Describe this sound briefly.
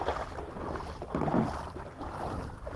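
Wind buffeting the microphone in a steady low rumble.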